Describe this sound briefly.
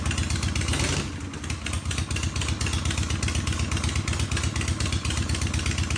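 Harley-Davidson Shovelhead air-cooled V-twin motorcycle engine idling with a steady pulsing beat, just after starting.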